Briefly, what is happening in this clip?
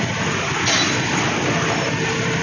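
Wagon tippler side arm charger travelling in reverse along its toothed rack.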